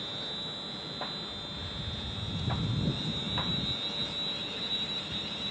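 Class 350 Desiro electric multiple unit at the platform, giving a steady high-pitched whine over a low rumble, with a few faint clicks.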